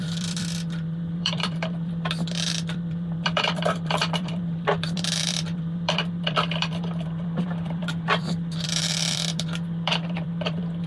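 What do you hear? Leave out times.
Rocks and soil being placed by hand in a glass tank on a foam-board frame: scattered light clicks and knocks of stone, short scrapes, and several brief hissy rushes of sprinkled soil, over a steady low hum.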